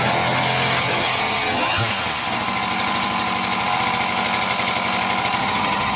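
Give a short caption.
Small 34cc two-stroke engine of a brand-new 4-in-1 long-reach hedge trimmer / pole saw multi-tool, started with the choke off on its first-ever run.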